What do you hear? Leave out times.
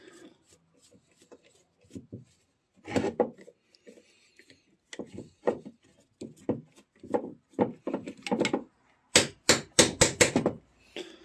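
Irregular metal knocks, clacks and scrapes as the stator of an Elmot 12 V alternator is worked loose and lifted out of its aluminium housing by hand.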